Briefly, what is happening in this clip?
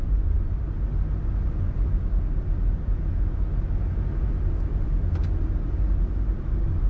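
A car on the move, with a steady low rumble of engine and road noise that stays even throughout.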